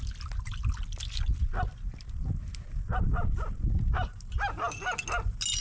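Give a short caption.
A dog barking repeatedly in short clusters of sharp barks, over a steady low rumble.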